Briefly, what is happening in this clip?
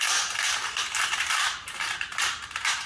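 3x3 Rubik's Cube being twisted quickly by hand.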